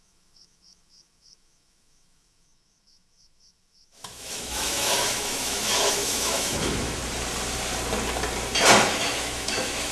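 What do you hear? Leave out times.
Crickets chirping in an even, repeating pattern.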